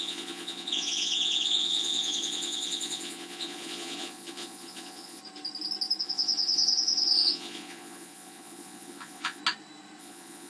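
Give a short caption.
Bench drill press running with a steady hum as its bit bores into an antler knife handle, hollowing it out for a hidden tang.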